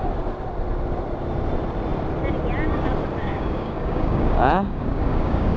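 Motorcycle running at steady road speed in city traffic, a constant rumble of engine, wind and road. A short rising tone cuts through about three-quarters of the way in.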